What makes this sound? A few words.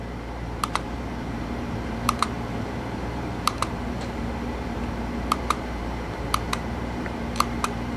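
button clicks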